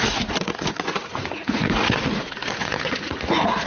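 Cardboard shipping box being pulled open and handled by hand: irregular rustling, scraping and crinkling of cardboard and packing material, with small knocks.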